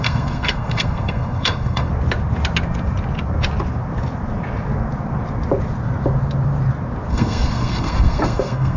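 Hand tools and metal pulley hardware being handled during an idler-pulley swap: irregular light clicks and clinks, the sharpest about one and a half seconds in, over a low steady hum, with a short rustle and a few more clicks near the end.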